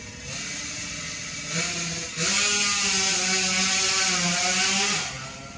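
Road traffic: a motor vehicle's engine passing by. Its hum grows from about half a second in, is loudest for about three seconds, then drops in pitch and fades away.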